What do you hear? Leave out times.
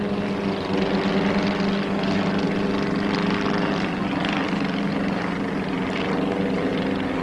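Propeller engines of a formation of four light single-engine aircraft flying overhead, a continuous drone of several engines whose pitches shift slightly against each other.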